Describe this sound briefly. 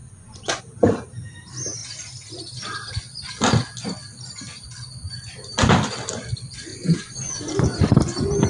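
Two roosters fighting.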